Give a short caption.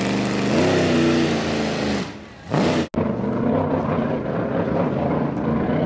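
Grand Prix racing hydroplane's engine running hard as the boat planes across the water, a loud steady drone.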